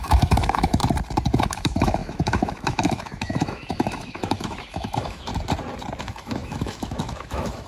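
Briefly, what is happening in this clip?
A rotating broom mounted on a ride-on mower sweeping a gravel road: a dense, irregular clatter of stones and grit flicked by the bristles.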